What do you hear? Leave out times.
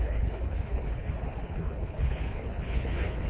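A double-stack intermodal freight train rolling past: a steady low rumble of steel wheels on rail, with faint scattered clicks.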